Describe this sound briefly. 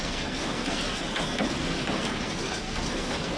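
Hail and heavy rain hammering on a car's roof and windscreen: a dense, loud clatter of small impacts over a steady rushing noise.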